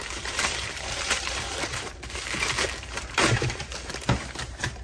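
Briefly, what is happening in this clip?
Thin black plastic bag crinkling and rustling as hands unwrap a Funko Soda vinyl figure.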